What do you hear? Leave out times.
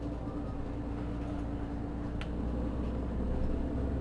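Mercedes-Benz Citaro G C2 Euro 5 articulated bus's diesel engine idling steadily while the bus stands with its doors open.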